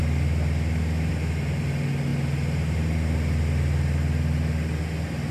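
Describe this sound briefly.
Light propeller airplane's engine and propeller droning steadily, heard inside the cabin.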